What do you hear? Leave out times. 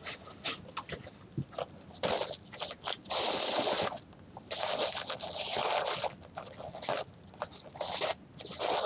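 Paper wrapping rustling and crinkling in short, irregular bursts as a small package is untied and unwrapped by hand.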